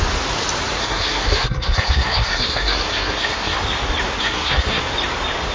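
Wind buffeting the trail camera's microphone in a constant low rumble, while a songbird sings a long series of quick down-slurred notes, about four a second, for around five seconds.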